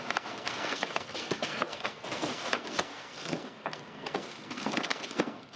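Cardboard box being torn and pulled apart, then plastic packaging being handled and crinkled: a dense run of sharp crackles and tearing rasps.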